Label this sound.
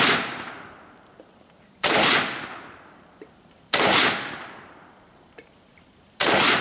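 rifle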